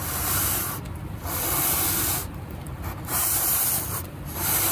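Cardboard boxes being slid against each other and over a surface by hand, rubbing in repeated strokes of about a second each, over a low steady hum.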